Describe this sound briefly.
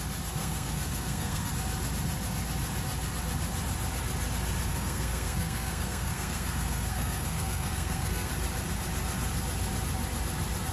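Coin-operated rice milling machine running with a steady mechanical drone as it mills rice, the grains streaming down its chute into the bag.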